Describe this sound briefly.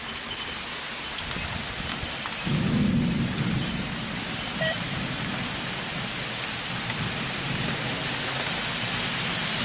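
Heavy rain falling steadily.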